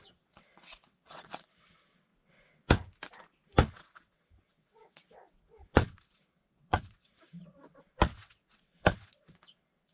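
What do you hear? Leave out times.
Blade chopping on a wooden board.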